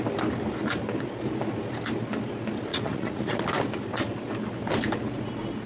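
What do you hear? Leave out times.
A banana being peeled and eaten.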